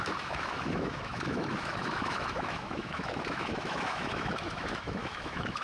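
Sea water splashing and rushing along the hull of a Hobie Adventure Island sailing kayak as its bow cuts through choppy waves under sail, with wind buffeting the microphone in uneven gusts.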